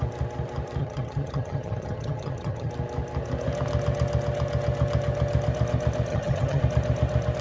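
Sewing machine free-motion quilting through a quilt, the needle stitching in a fast, even rhythm over a motor hum. It speeds up slightly about three and a half seconds in.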